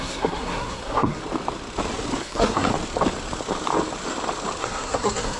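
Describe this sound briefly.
Loaded bikepacking bike riding over a rough trail: irregular knocks and rattles from the bike and its gear over a low rumble of tyres on rock and dirt, with a few sharper jolts.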